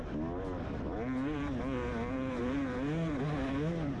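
Yamaha two-stroke dirt bike engine heard from the rider, revving up and down as the throttle is worked along the trail, its pitch rising and falling every second or so.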